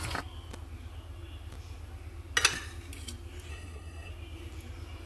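Metal fork and spoon scraping and clinking against a ceramic dinner plate while eating, with one sharp clink about two and a half seconds in, over a steady low hum.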